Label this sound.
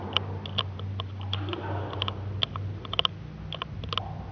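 clicks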